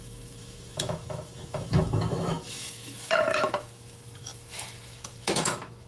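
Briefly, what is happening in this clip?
Gas stove burner lit.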